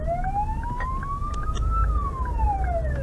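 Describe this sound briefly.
Emergency vehicle's own siren on a slow wail, heard from inside the cab.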